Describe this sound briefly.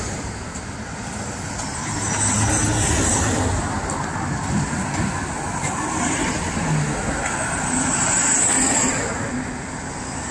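Road traffic: cars passing on a street close by.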